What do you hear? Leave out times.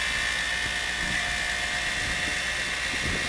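Hybrid sonic/rotary drilling rig running its drill head on the drill string: a steady high whine over a low hum, with occasional knocks.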